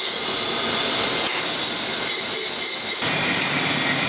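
The 6.5 horsepower petrol engine of an Evolution EVO system running steadily while it drives its dirty water pump, with a hiss of rushing water. About three seconds in the sound changes abruptly and the engine's low hum comes up.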